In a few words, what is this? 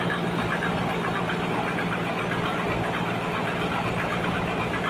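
sawmill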